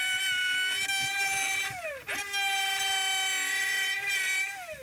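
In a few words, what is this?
router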